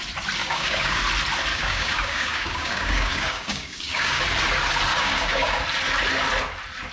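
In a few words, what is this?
pouring water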